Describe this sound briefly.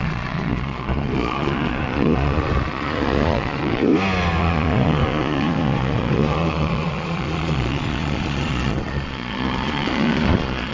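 Yamaha YZ250 two-stroke single-cylinder dirt bike engine under hard riding, its pitch rising and falling again and again as the throttle opens and closes.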